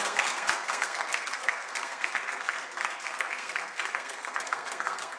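A small crowd applauding, many hands clapping together, thinning out near the end.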